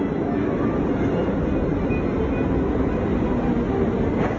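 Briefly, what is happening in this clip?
Subway train running through the station: a loud, steady rumble and rattle of wheels on rails that fills the platform.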